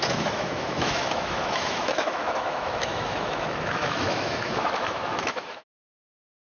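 Skateboards rolling on a concrete floor, the wheels making a steady rolling noise broken by sharp clacks and knocks of the boards. It cuts off suddenly about five and a half seconds in.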